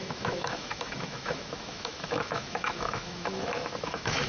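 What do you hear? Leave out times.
Scattered faint clicks and small knocks at irregular intervals.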